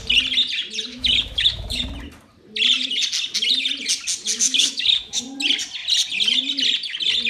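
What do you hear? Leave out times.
A flock of budgerigars chirping and warbling in bursts of busy high chatter.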